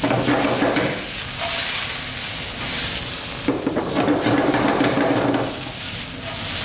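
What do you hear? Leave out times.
Duck breast slices and vegetables stir-frying in a hot wok.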